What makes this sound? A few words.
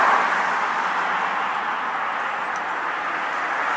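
traffic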